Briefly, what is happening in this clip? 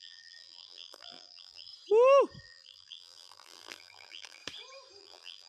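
Night forest insects.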